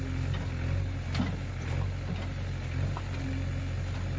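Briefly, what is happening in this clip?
JCB 3DX backhoe loader's diesel engine running steadily.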